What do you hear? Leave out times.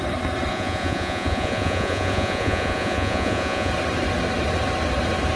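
Chinese diesel air heater running steadily at working temperature, its blower pushing hot air through the ducting: a constant low hum with a faint steady whine over it.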